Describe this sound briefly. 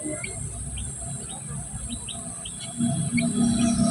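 Small birds chirping in short, repeated calls over a steady high-pitched insect drone.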